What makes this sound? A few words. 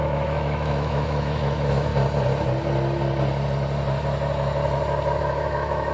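car engine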